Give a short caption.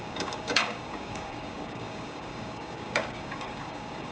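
A few sharp metal clinks as a steel three-jaw gear puller and wrench are handled and fitted over a hub, over a steady background hum.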